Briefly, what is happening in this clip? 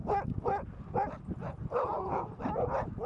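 Team of sled dogs in harness barking and yipping excitedly.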